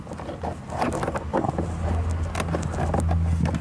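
Plastic trim-removal tool scraping and prying under the edge of the plastic dashboard speaker grille, with several sharp clicks of the grille and its clips, the first about a second in. A low steady hum runs beneath the middle part.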